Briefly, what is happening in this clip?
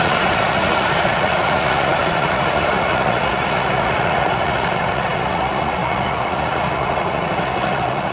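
Steam-hauled passenger train passing, its locomotives working under steam with a steady running noise.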